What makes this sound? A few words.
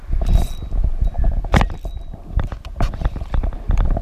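fish handling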